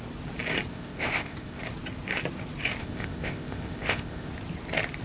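Close-miked chewing of a mouthful of ice cream sundae: soft, wet, irregular mouth sounds, with a metal spoon clicking once against the glass bowl about three and a half seconds in.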